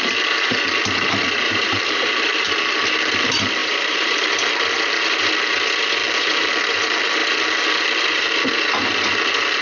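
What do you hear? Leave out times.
Power drain snake running steadily, its cable clattering and ratcheting as it works through a grease-clogged kitchen drain line, with scattered clicks.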